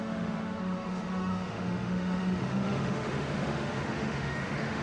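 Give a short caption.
City street traffic: a steady rush of vehicles with a low engine hum that shifts slowly in pitch.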